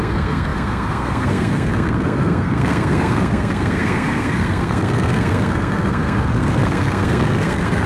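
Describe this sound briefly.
Loud wind noise on a helmet camera's microphone during a skydive. It begins as the jump plane's engine hum mixed with wind at the open door. After the exit it becomes a steady freefall wind rush.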